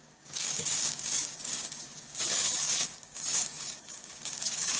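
Plastic wrap crinkling and rustling in several short, quiet swishes as it is handled and wrapped around a ball of pie-crust dough.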